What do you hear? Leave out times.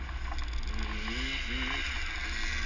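Truck driving along a dirt track, heard from a camera mounted outside on its door, with heavy wind rumble on the microphone.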